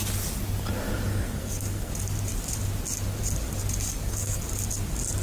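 Fine brown model-railway ballast being rubbed between fingers and sprinkled onto wet glue: a string of faint, short gritty rustles, over a low steady hum.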